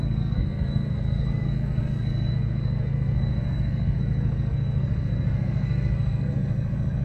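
Boat engine running at a steady pace, a low even rumble with a faint high whine over it.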